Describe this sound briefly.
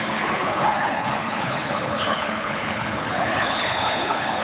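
Live game sound in a gym: a basketball dribbling on a hardwood court, sneakers squeaking, and indistinct voices of players and spectators calling out, all echoing in the large hall.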